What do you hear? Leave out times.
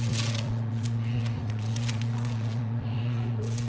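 Pages of a Bible being leafed through, rustling in three or four short bursts, over a steady low electrical hum.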